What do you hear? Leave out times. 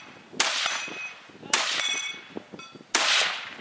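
Rifle fire at a distant steel target.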